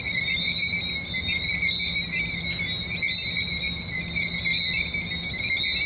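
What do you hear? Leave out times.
Dense chorus of tree frogs, many overlapping high chirping calls at two steady pitches, without a pause.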